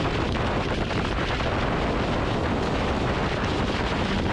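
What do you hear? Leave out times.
Riding on a 2016 Yamaha FZ-09.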